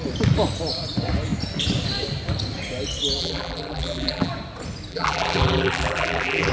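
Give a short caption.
Basketball being dribbled and bouncing on a hardwood court, mixed with players' and spectators' voices, echoing in a large gym.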